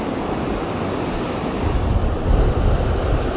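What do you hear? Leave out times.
Surf washing on the beach with wind buffeting the microphone.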